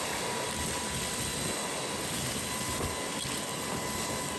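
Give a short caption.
Lu Blue Lu cordless stick vacuum running with its crevice tool in a pile of fluff, grass and wood debris.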